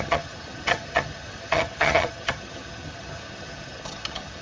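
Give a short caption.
Laptop floppy drive clicking and seeking, with a few short buzzes, as DOS Setup reads the installation diskette.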